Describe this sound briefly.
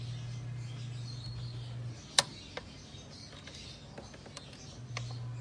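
Small birds chirping over a steady low hum.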